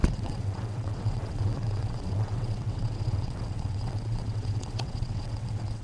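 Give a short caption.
Bicycle rolling along a rough dirt path, heard through a bike-mounted camera: a steady low rumble of tyres and mount vibration.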